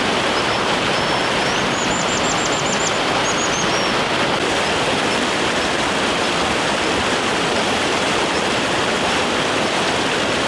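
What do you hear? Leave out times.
Steady rushing of a waterfall and river cascading over boulders.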